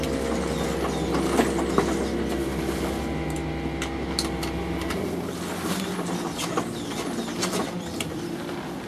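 A steady machine hum made of several tones, whose deepest part cuts out about five seconds in. Over it come scattered light clicks and knocks as hands work on a kart's rear wheel and tyre.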